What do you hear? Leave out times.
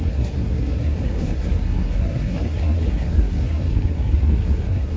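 Camper van driving on a wet road, heard from inside the cab: a steady low engine and road rumble.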